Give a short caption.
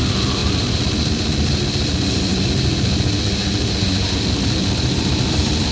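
Deathgrind recording: heavily distorted, down-tuned guitars and bass over fast, dense drumming, playing without a break.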